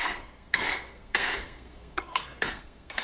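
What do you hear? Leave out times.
Hammer blows on the steel drive flange of a VW 020 transmission, driving it onto its shaft.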